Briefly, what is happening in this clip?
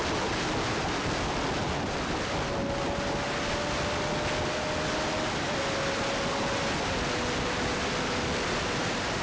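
Sport motorcycle engine heard onboard at a track.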